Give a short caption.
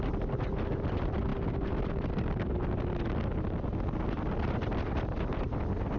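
Jet boat running underway, its engine droning under heavy wind buffeting on the microphone.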